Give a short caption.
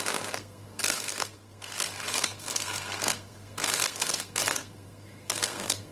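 Electric arc from a microwave-oven-transformer (MOT) setup crackling and sputtering as a welding stick is struck and drawn again and again.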